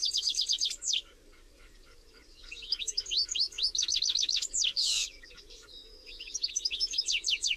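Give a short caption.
European goldfinch singing.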